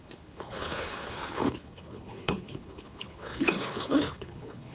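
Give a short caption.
A person chewing and eating a meal close to the microphone: steady wet mouth clicks and smacking, with a few louder, longer spells of biting and crunching.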